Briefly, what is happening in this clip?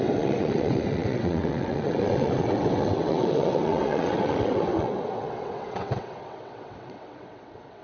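A PKP Intercity passenger train of locomotive-hauled coaches approaches on the bridge and passes close by, its wheels rolling on the rails.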